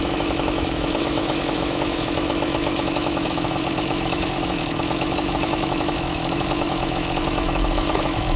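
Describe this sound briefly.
An engine running steadily at one pitch.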